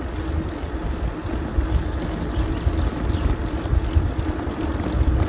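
Wind buffeting the microphone of a camera riding on a moving bicycle, with the tyres rolling on asphalt: a steady low rumble with a faint constant hum.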